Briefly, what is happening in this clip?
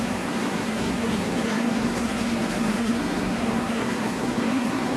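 Steady mechanical hum with an even hiss.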